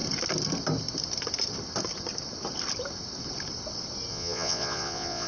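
A hooked giant snakehead splashing and thrashing at the surface beside a boat, with a few sharp splashes in the first two seconds, over a steady high insect drone. Near the end a drawn-out call slides down in pitch.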